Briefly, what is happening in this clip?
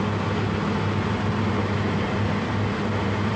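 Steady mechanical hum of a running appliance motor.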